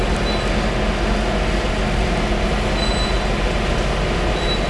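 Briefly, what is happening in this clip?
Diesel engines of two tracked demolition excavators, one a John Deere, running steadily with an even, low drone throughout.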